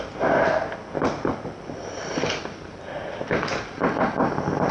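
Crunchy biscuit bitten and chewed close to the microphone: scattered sharp crunches, a couple about a second in and a cluster near the end.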